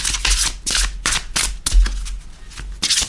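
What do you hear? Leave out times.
A 44-card oracle deck shuffled by hand: quick papery flicks and slaps of cards sliding past each other.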